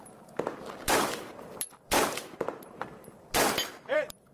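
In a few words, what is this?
rifle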